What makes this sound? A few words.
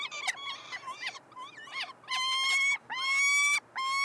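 peregrine falcon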